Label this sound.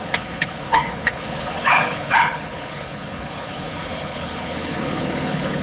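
dog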